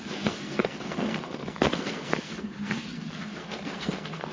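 Rustling of backpack fabric and straps with small irregular clicks and scrapes as a curved carbon fiber frame rod is worked through its sleeve, with one sharper click about two seconds in.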